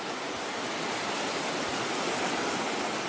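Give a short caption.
Small surf breaking and washing up on a sandy beach: a steady rushing that swells and eases slowly.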